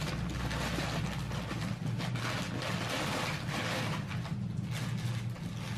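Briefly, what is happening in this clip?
Christmas wrapping paper being torn and crinkled as a present is unwrapped.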